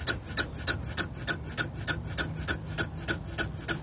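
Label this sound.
servo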